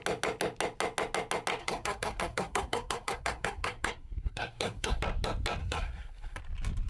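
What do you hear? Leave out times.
Hammer driving nails into a timber post.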